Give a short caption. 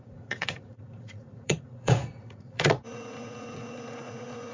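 About four sharp metal taps.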